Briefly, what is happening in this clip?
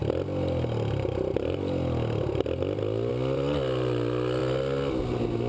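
Kawasaki KLX 125 dirt bike's single-cylinder four-stroke engine heard close up while riding, its pitch climbing and falling again and again as the throttle is opened and eased off through turns.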